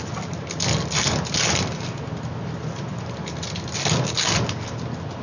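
Trading card pack wrappers crinkling and tearing as they are handled and pulled open, in a handful of short crackly bursts with quiet gaps between.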